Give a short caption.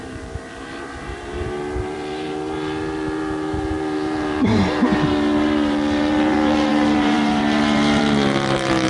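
Thunder Tiger 130 four-stroke engine of a radio-controlled model plane running in flight, its pitch sinking and rising several times as the plane passes and the throttle changes.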